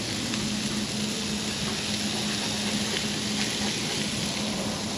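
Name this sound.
frying food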